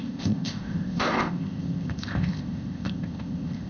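Cooked king crab leg shell being handled and pulled apart by hand, with one short sharp crackle about half a second in and a few faint clicks, over a faint steady hum.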